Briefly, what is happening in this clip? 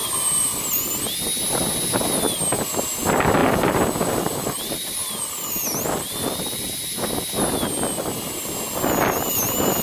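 Corded electric drill mounted in a drill press, running and boring through a thick aluminium plate. The motor's high whine holds steady but dips in pitch several times as the bit bites.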